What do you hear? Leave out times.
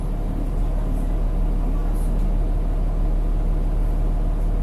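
Cummins ISL9 diesel engine and drivetrain of a 2010 New Flyer D40LF city bus, heard from inside the cabin at floor level, running with a steady low hum.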